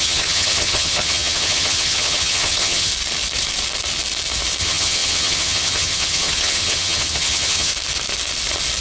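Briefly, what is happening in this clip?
A red-hot nickel ball sizzling as it sears into a raw ribeye steak: a steady crackling hiss of the meat's surface, fat and juices boiling off, easing slowly.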